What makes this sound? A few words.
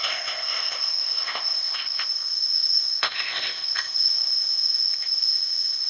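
insect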